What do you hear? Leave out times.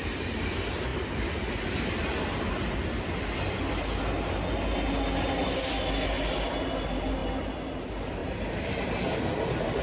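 Freight train rolling past at speed, its tank cars, gondolas and hoppers making a steady rumble and clatter of wheels on rail joints.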